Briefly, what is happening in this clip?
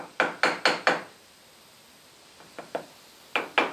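Quick hammer blows on wood: a run of about five strikes, a few lighter taps.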